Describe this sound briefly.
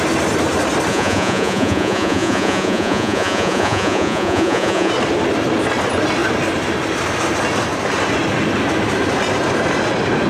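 Freight train of covered hopper cars rolling past close by: steel wheels running over the rails with a steady, loud rumble and rattle that does not let up.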